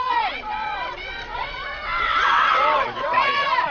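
Several high girls' voices shouting and calling out at once across a lacrosse field, overlapping, loudest and densest from about two seconds in.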